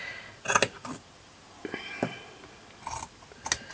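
Scissors snipping slits into the edge of a piece of canvas fabric: several short, sharp cuts spaced out, about a second apart.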